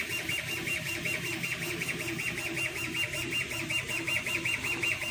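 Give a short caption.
CO2 laser engraving and cutting machine running a raster engrave: its motors whir in a rapid, even pulse as the laser head sweeps back and forth, over a steady machine hum.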